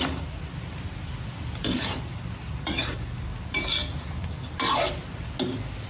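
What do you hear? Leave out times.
Metal spatula scraping and clacking against a metal wok as a stir-fry of shrimp, curry powder and vegetables is tossed.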